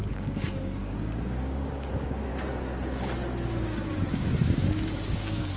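Heavy vehicle's diesel engine running steadily, its pitch rising and falling once about halfway through.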